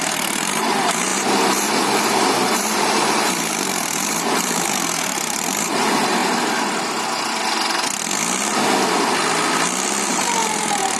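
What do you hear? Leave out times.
Mahindra 555 DI tractor's diesel engine running under load as it strains to pull a brick-loaded trailer with its rear wheels sunk in mud, with voices over it.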